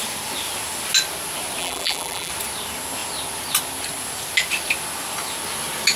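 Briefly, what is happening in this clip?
Metal spoon clinking and scraping against a ceramic soup plate while eating.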